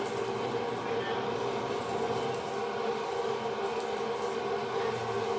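A steady background hum, a few even tones over faint room noise, with no distinct sound events.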